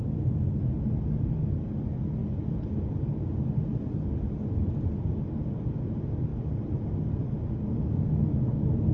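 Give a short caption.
Steady low rumble of a car's engine and tyres on the road, heard from inside the moving car.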